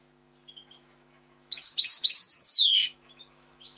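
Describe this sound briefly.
European goldfinch singing.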